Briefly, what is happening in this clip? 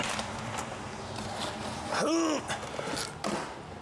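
Cardboard delivery boxes being picked up and carried, with a series of knocks and clatters.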